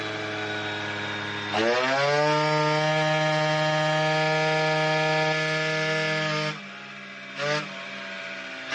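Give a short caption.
Yamaha Jog 50cc two-stroke scooter engine running on a dyno's rollers. It revs up and down in several quick rising-and-falling blips.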